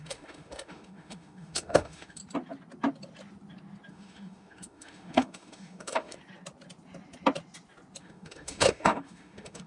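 Irregular metallic clicks and clinks from a socket, extension and ratchet working the cover-plate screws of a Yanmar raw-water pump, with sharper clinks about one and a half, five and a half, seven and a half and eight and a half seconds in.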